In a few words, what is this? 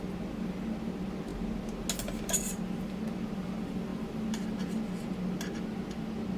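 metal blade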